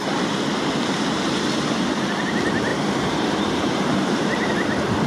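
Steady rushing of a river flowing, an even wash of water noise with no break.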